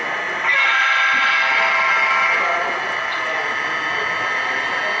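Horn from the sound system of an HO-scale SD70MAC model locomotive, a held chord of several tones. It swells louder about half a second in, then eases back and holds steady.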